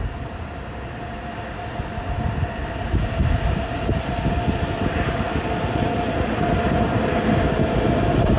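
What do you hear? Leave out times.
DB class 101 electric locomotive and its Intercity coaches approaching and passing at speed.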